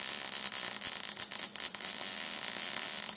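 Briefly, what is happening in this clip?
MIG welder running a bead of steel onto a transmission pan.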